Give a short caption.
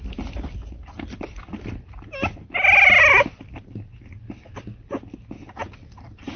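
French bulldog puppy suckling milk from a feeding bottle, with rapid small wet clicks and smacks.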